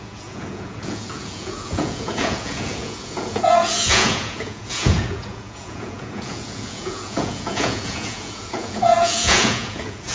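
Automatic stretch blow molding machine running its cycle: two loud bursts of hissing compressed air, about four seconds in and again near the end, with sharp mechanical clacks from the mould and transfer parts in between.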